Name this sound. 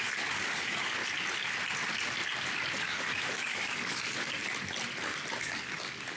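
applause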